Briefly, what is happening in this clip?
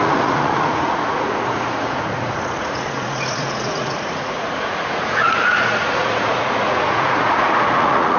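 City road traffic: a steady wash of passing cars that swells and fades.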